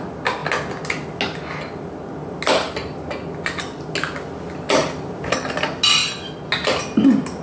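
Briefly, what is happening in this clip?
Plastic Duplo bricks clicking and knocking against each other and on a wooden tabletop as a toddler handles a Duplo truck, in irregular clacks throughout.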